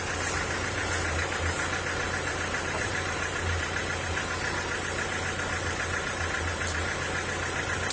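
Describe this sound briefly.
Stationary diesel engine powering a band sawmill, running steadily with no cut under way.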